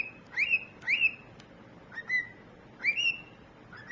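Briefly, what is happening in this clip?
Cockatiel singing.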